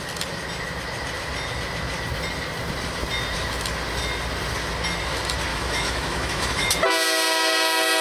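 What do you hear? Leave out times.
CSX freight train passing at close range: diesel locomotives rumbling by.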